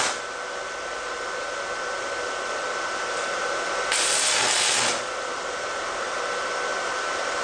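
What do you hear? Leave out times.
Stick (shielded metal arc) welding on a 200 V welder at 120 A with a 2.0 mm rod.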